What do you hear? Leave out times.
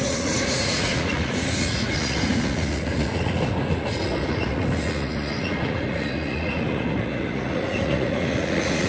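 BNSF double-stack intermodal freight cars rolling steadily past, their wheels running on the rails, with a thin wheel squeal that comes and goes.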